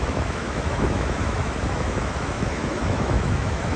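Large river waterfall rushing steadily: a constant, even wash of falling water.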